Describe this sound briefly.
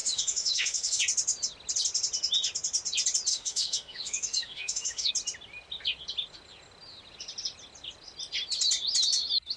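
Songbirds singing, with several overlapping.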